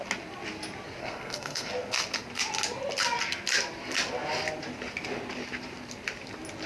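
Crisp, hollow pani puri shells crackling in a quick run of sharp cracks as fingers pick one up and break it open, the loudest cracks a little after three and a half and about four seconds in.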